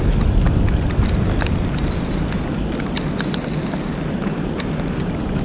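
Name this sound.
wind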